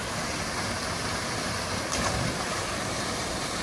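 Steady rushing of a waterfall's falling water, with one short click about two seconds in.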